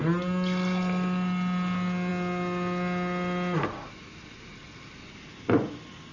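Small electric pump in a homemade cardboard soda dispenser, switched on by its button: it spins up and runs with a steady hum for about four seconds, pumping cola into a glass, then cuts off. A single short knock follows near the end.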